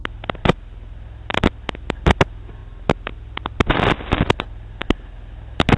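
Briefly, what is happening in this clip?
Irregular sharp crackles and pops in uneven clusters over a steady low hum: the noise of a broken camera microphone.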